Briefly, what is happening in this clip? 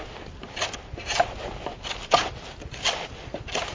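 A carbon-steel bushcraft knife (Adventure Sworn Explorer) shaving the bark off a green sapling pole.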